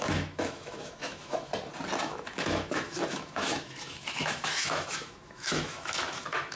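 Cardboard camera box and its inner packaging being handled: flaps and the insert rustling, scraping and clicking irregularly, with three dull knocks against the wooden table.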